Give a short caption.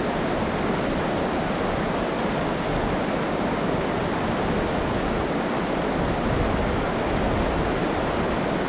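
Fast river rapids rushing steadily over rocks and around a wading angler's legs.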